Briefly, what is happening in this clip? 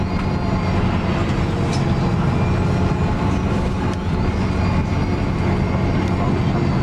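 Inside a city bus: its engine and drivetrain running steadily with a low drone, under tyre and road noise as the bus drives along a mountain road.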